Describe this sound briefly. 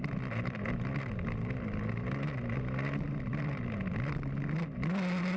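Off-road motorcycle engine revving hard and easing off again and again while riding a dirt motocross track, its pitch rising and falling with throttle and gear changes.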